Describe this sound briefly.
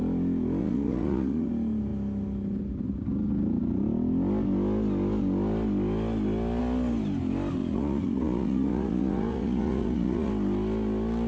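ATV engine running hard, its revs rising and falling unevenly for most of the time.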